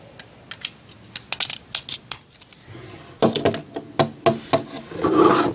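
Small plastic Lego pieces being handled and set down on a Lego baseplate: a string of light, sharp clicks, thicker a little past halfway, then a brief rubbing sound near the end.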